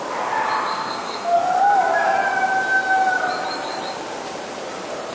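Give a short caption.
A rooster crowing.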